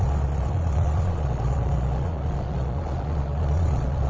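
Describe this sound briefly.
Diesel engine of a Mahindra 575 DI tractor running steadily while it pulls a fully loaded sugarcane trolley over a field.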